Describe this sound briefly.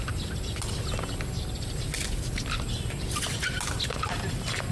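Irregular sharp knocks of a woven plastic sepak takraw ball being kicked back and forth during a rally.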